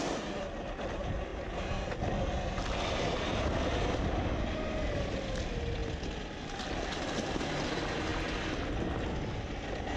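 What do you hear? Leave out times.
Talaria Sting R electric dirt bike riding along: its motor whine falls and rises with speed several times over a steady rush of wind and road noise.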